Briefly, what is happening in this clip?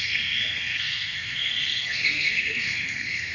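Insects chirring steadily, a continuous high-pitched sound.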